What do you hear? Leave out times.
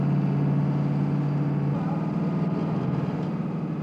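A motor yacht's engine running with a steady drone.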